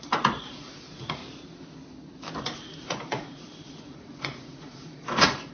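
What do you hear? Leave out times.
Scattered light knocks and clinks on a gas stovetop as it is wiped down with a cloth and its burner parts are bumped and moved, about ten in all.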